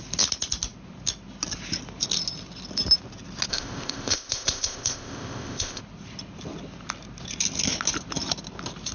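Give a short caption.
Handcuffs ratcheting.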